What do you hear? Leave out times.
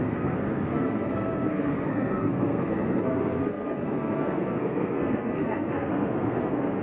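Small go-kart engine heard from the kart itself under wind noise, its note rising and falling as the kart speeds up and slows in traffic.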